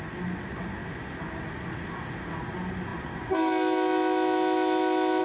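Diesel trains running at a station platform, then about three and a half seconds in a loud train air horn sounds one long blast of about two seconds, dying away near the end.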